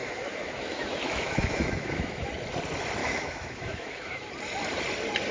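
Seaside ambience: wind buffeting the microphone over small lapping waves, with faint distant voices.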